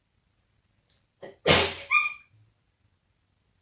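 A single loud sneeze about one and a half seconds in: a faint intake, then a sharp explosive burst, ending in a brief high-pitched squeak.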